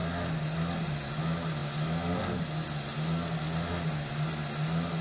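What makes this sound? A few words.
seeder vibrator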